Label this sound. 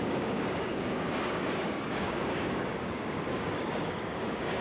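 subway train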